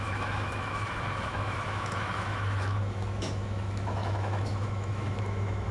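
Cat licking and chewing food from a glass bowl: small irregular clicks of tongue and teeth. Under them runs a steady low hum, and a higher whirring noise stops about three seconds in.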